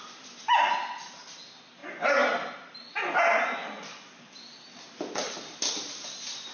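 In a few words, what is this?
dog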